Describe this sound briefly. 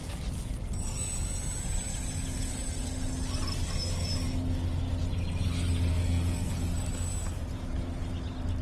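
Hosim 1:10 scale brushless RC truck running, heard over a steady low rumble.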